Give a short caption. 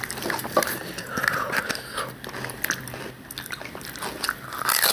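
Close-miked crunching and chewing of crisp fuchka (panipuri) shells: irregular sharp crunches and bites that keep coming all the way through.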